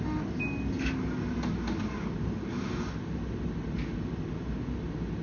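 Steady low hum of X-ray room equipment, with a short rising whine at the very start and a brief hiss about two and a half seconds in.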